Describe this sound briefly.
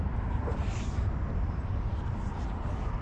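Steady low rumble of wind buffeting the microphone.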